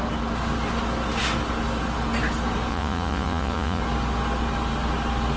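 Steady low hum of a running fan motor, with two faint short scratchy sounds about a second and a half and two and a half seconds in.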